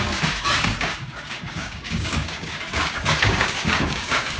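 A dog's noises mixed with irregular footsteps, knocks and scuffs on a hard floor.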